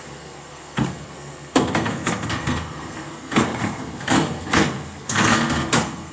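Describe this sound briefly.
A metal baking tray being handled and slid on the rails inside a new gas range's oven: a series of irregular knocks, clatters and scrapes.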